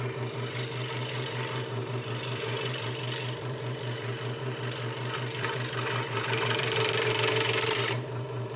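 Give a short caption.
Hegner Multicut 2S scroll saw running, its blade reciprocating in a fast, even rhythm as it cuts letters out of a wooden board.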